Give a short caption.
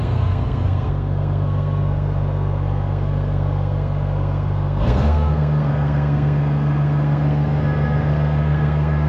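Oliver 1650 tractor engine running steadily.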